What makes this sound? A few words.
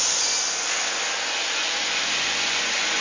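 metro train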